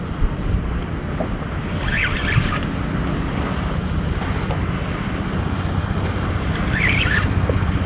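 Steady wind buffeting the microphone over water lapping against a kayak, with two faint brief high-pitched sounds about two and a half and seven and a half seconds in.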